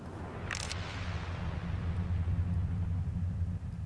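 Steady low rumble with a hum: the background noise of the room recording, with a short sharp knock just under a second in.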